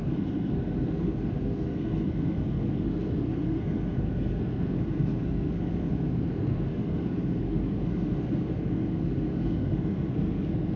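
Steady jet airliner cabin noise on the landing approach: engine and airflow rumble heard from inside the cabin, with a faint high steady whine above it.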